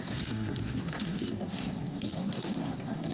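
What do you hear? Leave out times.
Phone microphone rubbed and knocked as it is carried while walking, with footsteps and rustling: a continuous jumble of small clicks and bumps over a low rumble.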